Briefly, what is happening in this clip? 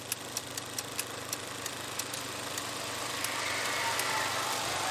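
A steady low engine hum that fades in and grows louder.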